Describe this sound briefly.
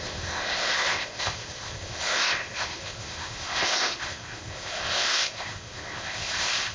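Small soap-soaked foam sponges squeezed over and over in gloved hands.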